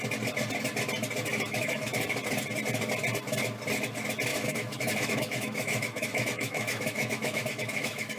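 Supercharged 302 small-block V8 of a 1969 Camaro Z28 pro street car idling steadily.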